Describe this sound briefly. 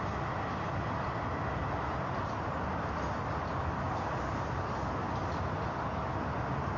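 MTR Mid-Life Refurbished Train, a Metro-Cammell electric multiple unit, running at speed, heard from inside the passenger car.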